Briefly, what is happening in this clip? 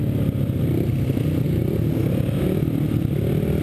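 Speedway motorcycles' single-cylinder methanol engines running close to the microphone.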